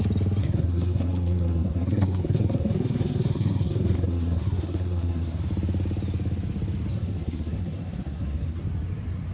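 A vehicle engine running close by, a steady low hum that slowly gets quieter over the second half.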